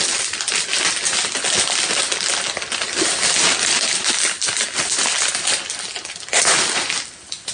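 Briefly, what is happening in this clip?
Thin white crinkly wrapping being handled, crumpled and twisted by hand: continuous irregular crinkling and rustling, with a few sharp, louder crackles.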